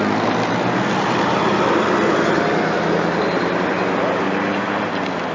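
Classic cars driving past one after another: a Rover P5 saloon's engine and tyre noise, loudest about one and a half seconds in as it passes close, then easing as a 1970s Ford Falcon sedan approaches.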